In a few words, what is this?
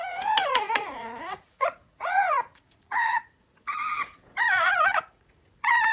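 puppy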